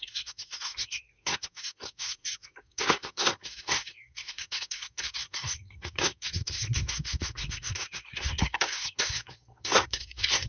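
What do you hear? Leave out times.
Trowel spreading and smoothing wet cement mortar over a bowl mould: a rapid, irregular run of short scraping strokes.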